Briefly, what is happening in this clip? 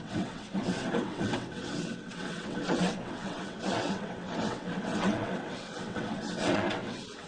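Sewer inspection camera's push cable being fed by hand down a plastic sewer line: irregular knocks, clicks and scraping as the cable and camera head rub along the pipe, over a steady low hum.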